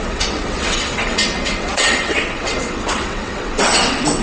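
Metal clanks and clinks of tools against car engine parts: one sharp knock with a brief ring about two seconds in, then a quick cluster of three or four clanks near the end.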